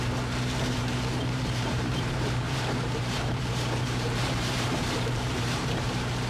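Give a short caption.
Typhoon Gay's storm wind and driving rain, a steady rushing noise that swells in gusts, heard from inside a vehicle with a steady low hum underneath.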